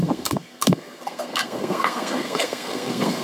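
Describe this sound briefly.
Pneumatic brad nailer firing brads into pine boards, over a dozen sharp snaps in quick groups of two to four, with a steady low hum underneath.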